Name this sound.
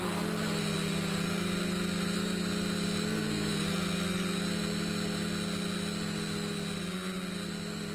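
quadcopter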